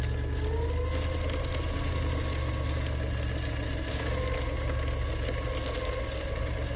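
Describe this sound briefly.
Truck engine running with a steady low drone.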